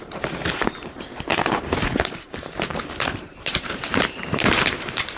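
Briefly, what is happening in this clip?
Clear plastic packaging bag crinkling and crackling in irregular handfuls as it is handled.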